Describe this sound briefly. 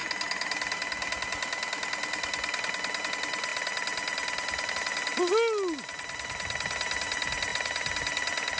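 Graco Magnum airless paint sprayer running on its test after a tune-up: the electric motor whines steadily while the piston pump ticks rapidly.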